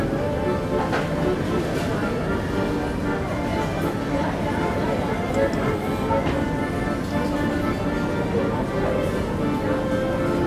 Soundscapes > Urban
Alley Streetmusic Greece
ambience with streetmusic in greece at a coast, restaurants, people..
chatter, streetmusic, greece